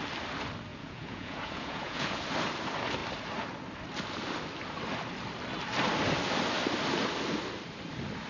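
Sea surf washing onto the beach, with wind buffeting the microphone; the rush swells louder about five and a half seconds in.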